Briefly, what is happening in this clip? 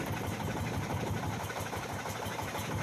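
Long-tail boat engine running with a rapid, even pulsing.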